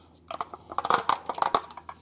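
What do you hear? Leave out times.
Hard plastic parts of a floor washer's dirty-water tank being handled: a couple of sharp clicks.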